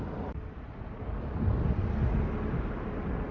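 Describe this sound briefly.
Steady outdoor rumble of wind rushing across the camera microphone, strongest in the low end.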